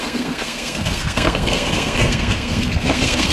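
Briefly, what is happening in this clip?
Mountain bike rolling down a rough, dry trail: tyres running over dry fallen bamboo leaves and rocks, with scattered knocks and rattles from the bike over bumps. Wind buffets the microphone.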